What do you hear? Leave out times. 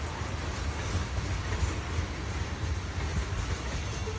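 Freight train of tank cars rolling past.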